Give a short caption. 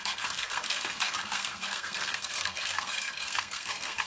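Wire balloon whisk beating a thin batter in a plastic bowl: a quick, steady run of scraping and clicking as the wires strike the bowl.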